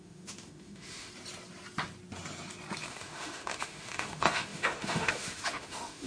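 Sheets of paper rustling and crackling as pages are handled and turned, in a run of short crackles that are loudest in the middle.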